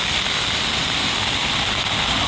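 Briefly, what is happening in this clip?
Steady rain and wind noise, an even hiss that does not let up.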